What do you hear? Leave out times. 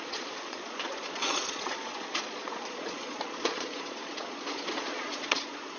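Cargo ship pushing through moored motorboats: irregular cracking and crunching of the small boats' hulls over a steady low hum and churning water.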